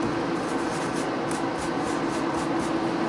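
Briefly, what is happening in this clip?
Nail dust extractor fan running steadily under the perforated table grille, a constant whooshing noise with a low hum.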